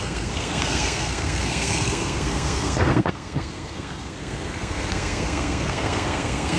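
Steady rushing of rain on a wet street, mixed with wind noise on the microphone. About two and a half seconds in there is a brief knock, after which it is quieter for about a second.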